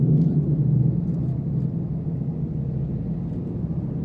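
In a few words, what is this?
aircraft engine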